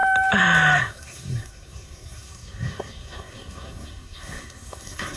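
A bird's long held call ends about a second in, followed by faint, repeated short chirps of small birds.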